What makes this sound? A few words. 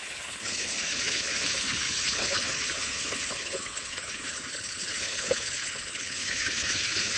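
ambient noise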